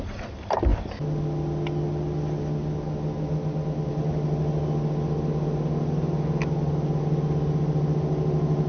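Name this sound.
trolling motor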